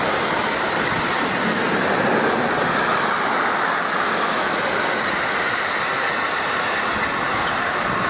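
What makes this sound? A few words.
freight train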